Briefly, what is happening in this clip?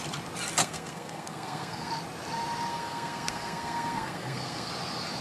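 CRS F3 robotic arm's motors whirring as the arm swings and positions its gripper.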